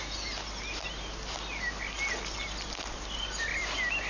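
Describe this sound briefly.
A lamb grazing close by, tearing and chewing grass in a run of sharp, irregular clicks, over steady chirping of small birds.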